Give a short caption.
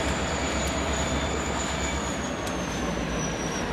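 Freight train led by diesel locomotives rolling over curved track toward a switch, with a steady low engine rumble.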